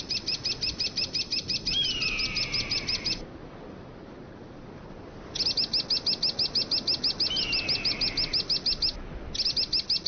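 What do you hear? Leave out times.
Eagle calls repeating in a loop.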